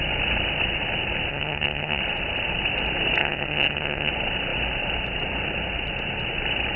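Steady drone of many honeybees at a wooden hive entrance, with a few faint high ticks.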